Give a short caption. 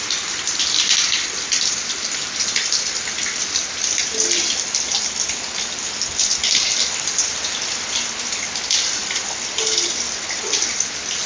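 Heavy rain falling steadily on leaves and wet, puddled ground: an even hiss dotted with many small splats of drops.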